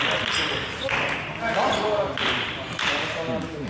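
Celluloid-style table tennis ball knocking sharply off bats and the table during a rally, a string of quick clicks about half a second apart that thin out toward the end, with voices murmuring in the background.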